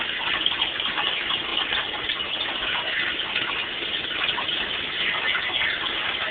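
Aquarium water trickling and bubbling steadily, a faint patter of many small ticks and splashes.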